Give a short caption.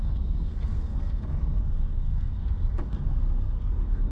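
Steady low rumble inside a stationary car's cabin: the car idling.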